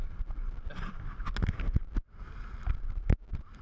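Jet ski under way on the water: a loud low rumble with irregular sharp knocks, dipping briefly about two seconds in.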